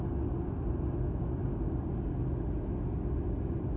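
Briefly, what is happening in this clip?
Steady in-flight cabin noise of a Boeing 737-800 heard from a window seat beside the wing: an even, unchanging drone of CFM56-7B jet engines and airflow, strongest in the low range.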